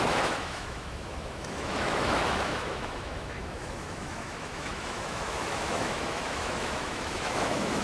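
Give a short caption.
Small ocean waves breaking and washing up a sandy shore.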